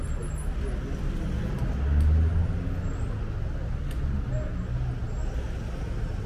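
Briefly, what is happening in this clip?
Steady low rumble of road traffic passing along a town street.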